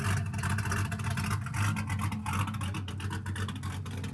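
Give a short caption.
Swapped 6.0-litre LS V8 with a stage 4 TSP camshaft, in a Ford Lightning clone truck, running steadily at idle.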